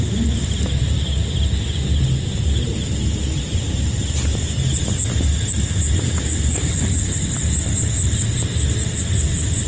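Night insects trilling: a continuous high-pitched trill that starts pulsing several times a second about halfway through, over a low rumble.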